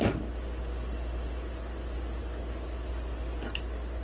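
A plastic hot glue gun set down on a cutting mat with a short clatter, followed by a steady low hum and a faint click near the end.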